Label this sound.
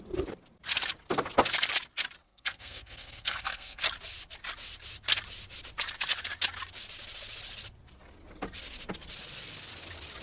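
spray can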